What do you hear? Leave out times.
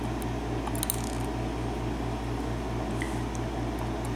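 Metal tweezers picking small lock pins out of a padlock plug and setting them down in a pin tray: scattered faint metallic clicks and ticks over a steady low hum.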